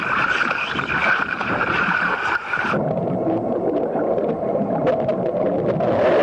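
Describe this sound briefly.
Water splashing and sloshing against a small boat's side as a large grouper is handled at the surface, over a steady high-pitched whine.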